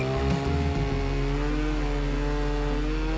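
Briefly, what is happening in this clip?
Stihl two-stroke chainsaw revving up to full throttle and cutting into a cedar block, holding a steady high pitch.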